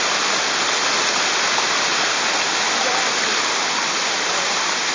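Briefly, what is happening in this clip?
Dunn's River Falls.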